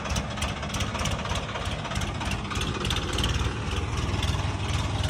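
Diesel farm tractor engine running as the tractor drives slowly toward the listener: a steady low engine note with a regular diesel clatter, getting a little louder as it comes closer.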